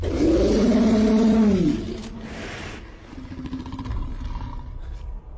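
A large reptilian film monster's roar: one loud, drawn-out cry that starts a moment in, lasts under two seconds and drops in pitch as it ends, followed by a quieter low rumble.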